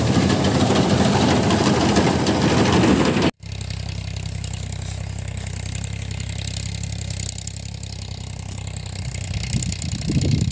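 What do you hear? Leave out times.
Combine harvester's engine and machinery running steadily and loud.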